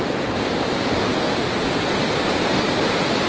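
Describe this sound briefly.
Heavy storm surf crashing against and over a pier.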